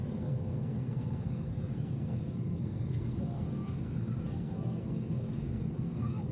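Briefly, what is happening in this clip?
Steady, loud low hum inside the cabin of an Airbus A320-232 as it moves off the stand, heard from a window seat over the wing.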